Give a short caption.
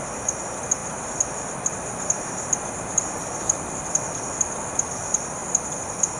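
Evening chorus of frogs and insects.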